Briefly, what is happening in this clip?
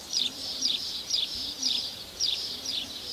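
Birds singing: rapid, repeated high chirps go on throughout.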